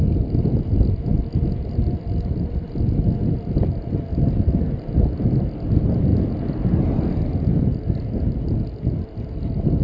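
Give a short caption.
Mountain bike riding off along an asphalt street: a few clicks as it gets going.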